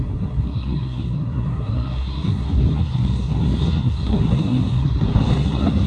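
Kubota M6040SU tractor's diesel engine running steadily while driving through a muddy paddy, with wind buffeting the microphone.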